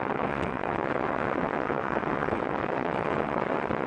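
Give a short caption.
Wind buffeting the microphone of a camera moving along a road: a steady rushing noise with constant crackle.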